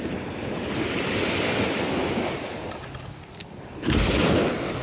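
Small sea waves washing onto the beach, swelling for a moment about a second in, with a brief louder low rumble about four seconds in.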